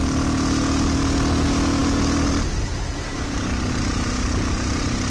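Motorcycle engine running steadily under way, over a heavy low rumble. Its note drops out about two and a half seconds in, then comes back about a second later.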